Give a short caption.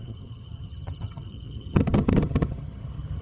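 Large 10-gou (about 30 cm) aerial firework shells going off one after another.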